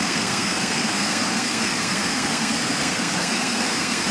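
Shallow water rushing steadily down a sloping rock face, splashing around a person's legs.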